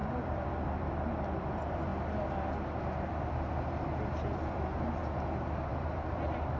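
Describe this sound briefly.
Steady airliner cabin noise in flight: the constant drone of the jet engines and airflow, with a strong low hum. Indistinct voices can be heard faintly at times.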